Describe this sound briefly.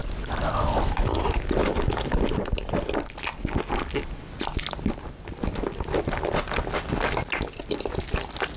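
Close-miked wet eating sounds: a person slurping and chewing saucy spicy stir-fried instant noodles and fried egg.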